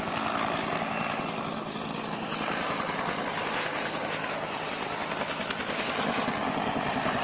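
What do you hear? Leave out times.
Two-bladed helicopter flying close by.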